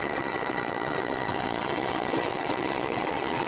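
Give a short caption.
Motorcycle engine running steadily while riding along a road.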